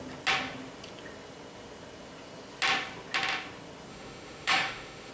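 Four sharp knocks of a kitchen utensil on the work surface, unevenly spaced, as ravioli are cut and crimped from pasta scraps.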